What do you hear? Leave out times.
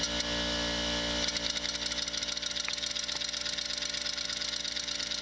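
Hand-made 1-inch scale live steam traction engine with a single cylinder, running steadily on compressed air.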